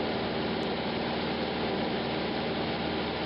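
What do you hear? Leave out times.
Cessna 150's four-cylinder Continental O-200 engine and propeller running steadily in cruise, heard from inside the cabin.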